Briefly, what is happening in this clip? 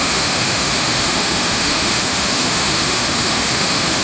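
Mountain river water running over a stony bed. After a sudden cut, a much louder, steady rush of white water pours over a rock ledge. After another short break, a small waterfall splashes into a pool, quieter again.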